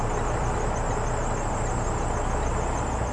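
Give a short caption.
Freightliner Cascadia semi-truck's diesel engine running steadily at low revs.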